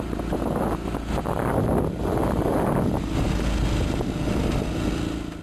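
Strong wind buffeting the microphone and water rushing past the hulls of a small sailing catamaran under way, a loud, rough rumble that cuts off abruptly near the end.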